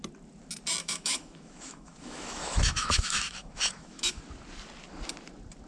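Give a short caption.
Gear being handled in a metal tree stand: scattered clicks and knocks of the rifle and stand's metal rail, with clothing rustle between them.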